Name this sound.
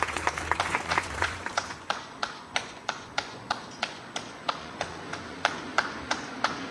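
clapping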